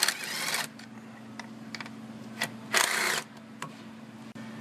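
Socket ratchet clicking in two quick runs, one at the start and one about three seconds in, while backing off 10 mm nuts, over a steady low hum.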